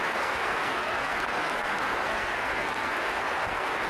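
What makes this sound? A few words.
applause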